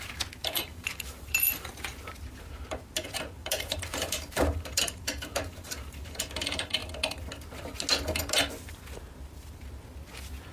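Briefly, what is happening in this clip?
Metal parts of an old Riga-12 moped frame clinking and knocking as they are unbolted and handled, in irregular bursts of clatter with quieter pauses between.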